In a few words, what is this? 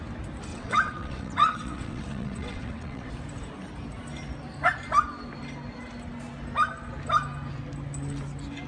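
dog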